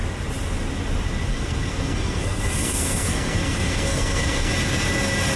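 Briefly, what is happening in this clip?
Passenger coaches of a CT Rail train rolling slowly past with a steady low rumble and a faint thin whine.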